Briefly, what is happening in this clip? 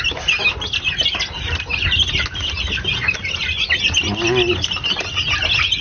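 Flock of young chickens peeping constantly in many overlapping high calls while they feed.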